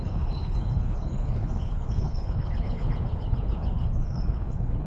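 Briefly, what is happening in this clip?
Outdoor ambience.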